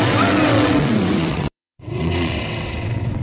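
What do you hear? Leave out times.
Drag race cars at full throttle down the strip, the engine pitch climbing and dropping back several times as gears are shifted.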